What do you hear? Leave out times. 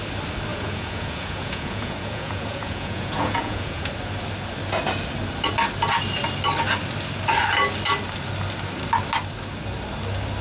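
Chopped onion and green chillies sizzling in hot oil in a pan, with a spoon scraping and knocking against the pan from time to time as they are stirred, most of all in a few short spells.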